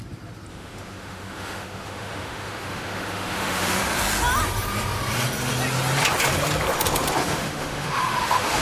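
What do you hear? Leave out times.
Car engine and road noise of a car being driven at speed.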